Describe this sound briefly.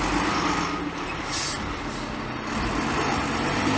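Front-loader garbage truck's diesel engine running and pulling, its pitch rising and falling with the throttle.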